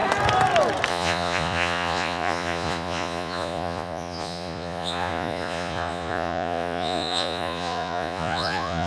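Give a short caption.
Indoor volleyball game in a large, echoing hall: players shouting and calling during a rally, the ball being struck and bouncing, over a background of crowd chatter.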